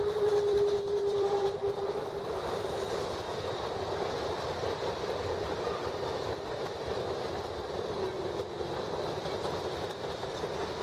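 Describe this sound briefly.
Freight train of covered hopper cars rolling past, with steady wheel-on-rail noise. Drawn-out wheel squeal tones ride over it.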